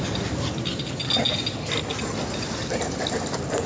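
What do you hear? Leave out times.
A pug puppy and a rottweiler moving and playing on a hard tiled floor, with scattered small clicks and light jingly ticks.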